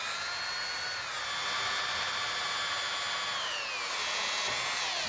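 Handheld variable-speed drill-driver with a 2 mm bit running as it drills a pilot hole through a metal motor mount. It makes a steady motor whine that drops in pitch a little after a second and again about four seconds in. It winds down and stops at the end.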